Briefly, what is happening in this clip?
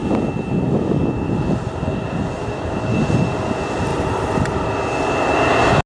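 Embraer E-Jet regional jet's turbofan engines running at low power as it taxis, with a steady high whine over a broad rumble.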